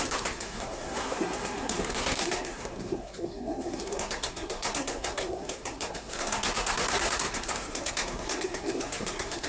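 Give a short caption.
Domestic pigeons cooing in a loft.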